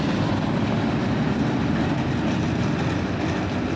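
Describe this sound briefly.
Vintage Woltersdorf tramcar running past on street track. It is heard in several short clips that change abruptly from one to the next.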